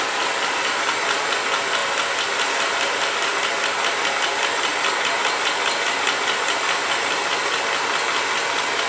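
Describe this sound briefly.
Small hot-air Stirling engine running steadily, its pistons and rod linkage knocking in a fast, even rhythm, over the steady hiss of the blowtorch that heats it.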